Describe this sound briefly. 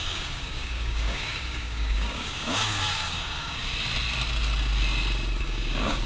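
ATV engine running while being ridden over a rough trail, its revs rising and falling repeatedly, with rattling over rocks and heavy wind rumble on the helmet-mounted microphone.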